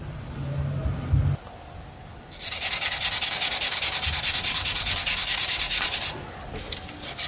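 Sandpaper rubbed quickly back and forth by hand along the edge of a small wooden strip, about five strokes a second for nearly four seconds, then a few more short strokes near the end. A soft knock comes before the sanding starts.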